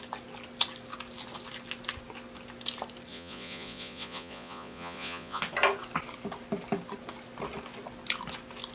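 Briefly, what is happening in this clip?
Close-miked eating of deep-fried baby back ribs.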